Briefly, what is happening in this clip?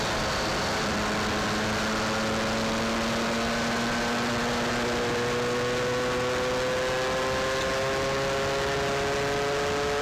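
MZ 250 two-stroke single-cylinder race bike engine at full throttle, heard from onboard with wind noise. Its note climbs steadily as it pulls through a gear.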